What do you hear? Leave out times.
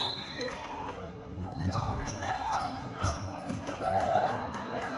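Basketball being dribbled on a hardwood gym floor during a game, with indistinct shouting from players and spectators, echoing in a large gym.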